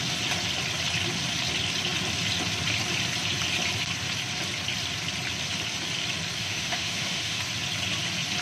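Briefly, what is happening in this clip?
Chicken pieces sizzling as they fry in oil in a non-stick wok, stirred with a wooden spatula, over the steady hum of a kitchen extractor fan.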